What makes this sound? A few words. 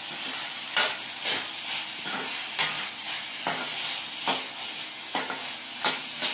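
frying food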